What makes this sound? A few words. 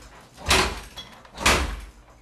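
motorcycle kick-starter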